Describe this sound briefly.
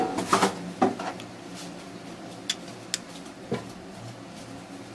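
Small plastic and metal parts of a WMF Perfect pressure cooker handle being handled and fitted together: a spring-loaded slider with its metal plate pushed into the plastic handle body.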